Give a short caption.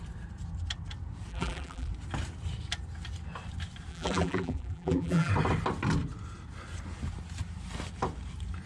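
Ratchet wrench clicking in bursts as a 13 mm socket backs out the starter mounting bolts, with scattered metallic clinks and knocks of tools and parts, over a steady low hum.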